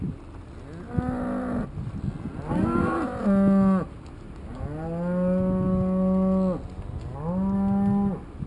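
Cattle mooing: four separate moos, the longest lasting about two seconds, each rising at the start and then holding a steady pitch.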